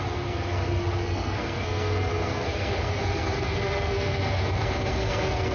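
Korail electric locomotive hauling a Mugunghwa-ho passenger train as it comes in toward the platform: a low rumble with a few steady whining tones over it, growing steadily louder as it nears.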